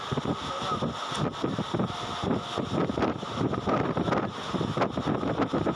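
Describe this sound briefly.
Wind buffeting the microphone over the steady rush of an Indian Railways express train running at high speed, about 110 km/h, heard from an open coach door.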